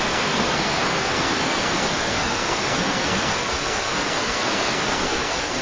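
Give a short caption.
Elephant Falls, a three-tiered waterfall carrying heavy monsoon-season flow: a loud, steady rush of falling water.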